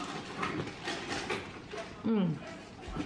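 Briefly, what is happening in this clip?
Close-up eating sounds of someone biting into and chewing a ripe, juicy peeled mango.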